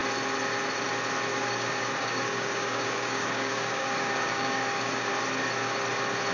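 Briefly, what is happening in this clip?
Metal lathe running during keyway cutting: a steady mechanical whir with a low hum, unbroken and without separate strokes.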